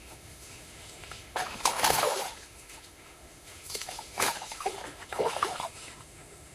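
Water splashing and sloshing in a shallow stream in three bursts, the loudest about two seconds in, while a hooked fish snagged at the bank is being retrieved.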